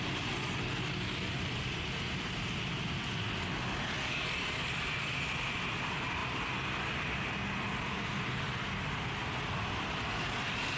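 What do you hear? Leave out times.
Roadside traffic: motorbikes and a car pass close by over the steady low running of an idling truck engine.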